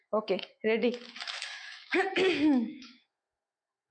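Crinkling and rustling of a plastic Maggi instant-noodle packet being handled, with fine clicks for about a second, among short bits of a woman's voice.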